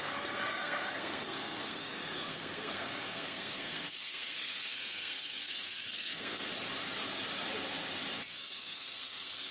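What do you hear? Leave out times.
Robotic cutting and deburring cell working a metal casting for an industrial vehicle.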